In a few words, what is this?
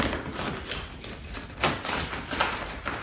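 plastic pocket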